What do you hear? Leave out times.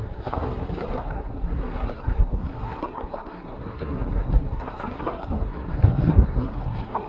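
Wind buffeting the microphone over water sloshing against a plastic sit-on-top kayak on a choppy sea, rising and falling in uneven gusts.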